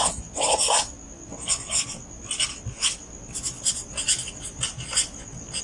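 Pen scratching on paper as a word is handwritten: a quick, irregular series of short, faint strokes.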